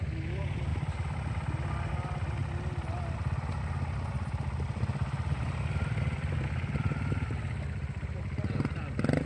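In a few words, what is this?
motorcycle engine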